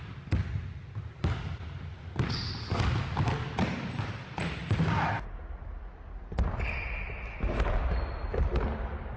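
Basketball dribbled on a hardwood gym floor, with repeated sharp bounces, interleaved with sneakers squeaking briefly on the court as the players cut and defend.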